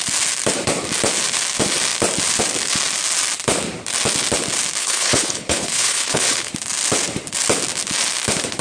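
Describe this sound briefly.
Fireworks going off in quick succession.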